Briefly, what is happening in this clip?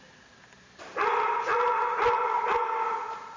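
Dogs barking in repeated bouts of quick barks during rough play.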